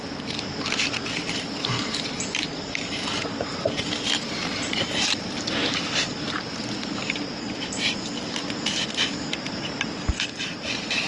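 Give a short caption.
Fillet knife cutting along a fish's backbone and through its rib bones: irregular crunching, crackling and scraping as the fillet is worked free.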